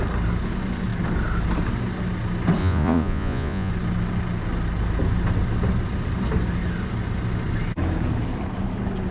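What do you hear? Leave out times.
JCB telehandler's diesel engine running steadily while it carries and sets down a load of scaffold parts.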